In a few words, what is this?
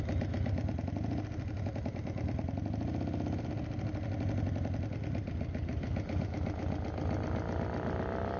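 motorcycle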